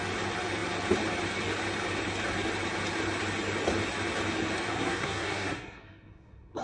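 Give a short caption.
Gluons fully automatic coffee machine brewing an espresso.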